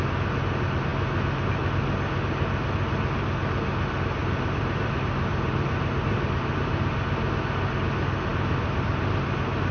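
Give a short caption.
A steady low machine hum throughout, with a few faint, light metal clicks and taps as parts are fitted by hand into a tractor powershift transmission case.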